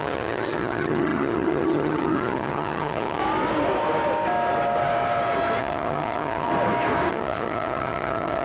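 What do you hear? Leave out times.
CB radio receiver on channel 6 picking up a doubled-up channel.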